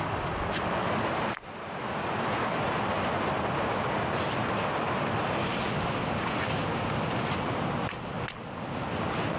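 Steady rush of surf and wind on the microphone, with two sharp knocks near the end as a stone strikes a limpet on the rock to dislodge it.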